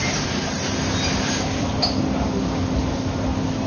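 Water hissing from a commercial pre-rinse spray arm at a dish-pit sink, cutting off about one and a half seconds in. A single clink about two seconds in, over a steady low hum.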